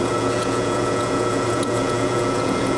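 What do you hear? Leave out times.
Drill press motor running steadily while the bit drills dry into a snapped-off bolt in an old engine casting.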